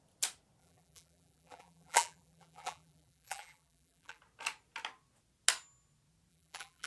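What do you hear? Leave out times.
Remington 700 bolt-action rifle's bolt being touched and handled.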